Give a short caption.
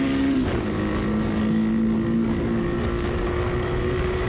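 Italika RT200's 200 cc single-cylinder engine, heard from the rider's seat.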